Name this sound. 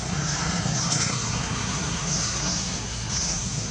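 bird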